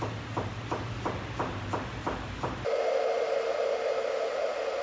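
Rhythmic knocking, about three sharp strikes a second over a low hum. About three seconds in it gives way abruptly to a steady droning whirr of a motor or blower.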